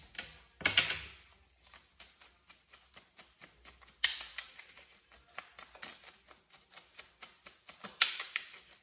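A deck of tarot cards being shuffled by hand: a quick run of soft card clicks, with three louder swishes spread a few seconds apart.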